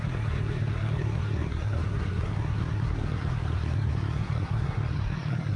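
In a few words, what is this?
motorcycle engine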